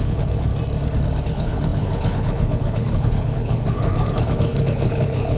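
Hangkai 12 hp outboard motor running steadily as the boat moves under way.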